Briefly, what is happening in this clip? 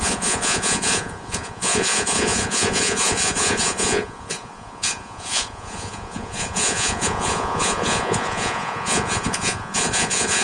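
Hand hacksaw cutting a notch into square steel stock, with steady back-and-forth strokes and a few short pauses.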